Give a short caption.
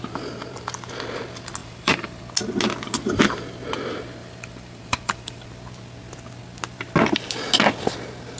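Handling noise from a disassembled butane burner's metal valve housing turned over in the hand: a scattering of sharp clicks and light knocks.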